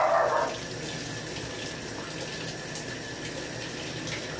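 Shower water running steadily into a bathtub, with a brief louder burst in the first second.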